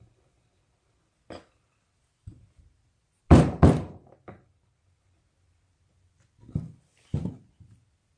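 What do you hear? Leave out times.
Irregular knocks, clicks and clatter of a skateboard being assembled by hand: a skate tool working the axle nut of a wheel on the truck, and wheels, tools and parts being set down and picked up on the table.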